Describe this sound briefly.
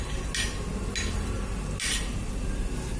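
A metal spoon clinking against a small glass bowl while stirring cornflour into water, a few sharp clinks spread out with gaps between them.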